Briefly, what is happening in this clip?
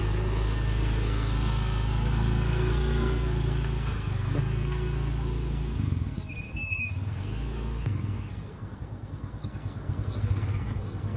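Motor scooter engine idling steadily.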